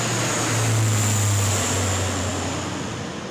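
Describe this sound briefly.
Coast Guard HC-130 Hercules flying low overhead on its four turboprop engines.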